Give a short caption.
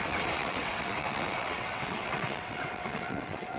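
A JR Freight EF210 electric locomotive and its container wagons pass at speed, the wheels clacking over rail joints under a loud rolling rumble.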